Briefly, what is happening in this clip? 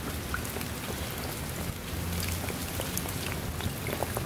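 Rain falling onto a shallow puddle and muddy rivulet: a steady patter with many separate drop splashes.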